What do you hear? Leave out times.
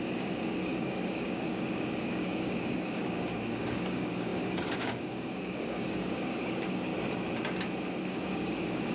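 JCB 3DX backhoe loader's diesel engine running steadily under load as the backhoe digs, heard close by.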